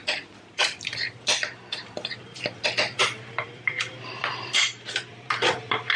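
Metal spoon scraping and clinking against a glass mixing bowl while scooping thick pumpkin bread batter into a parchment-lined loaf pan: an irregular run of light clicks and scrapes, with soft squelches of batter.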